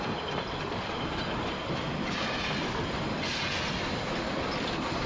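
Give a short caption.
Puffing Billy's narrow-gauge steam locomotive 12A and its van rolling slowly past: wheels clicking over the rails with steam hissing.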